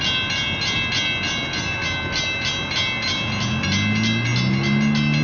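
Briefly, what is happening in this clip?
Metra commuter train rumbling past a grade crossing.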